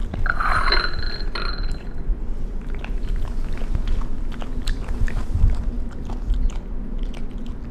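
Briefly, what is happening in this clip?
A raccoon chewing and crunching insects close to the microphone: a quick, uneven run of small crunches and clicks.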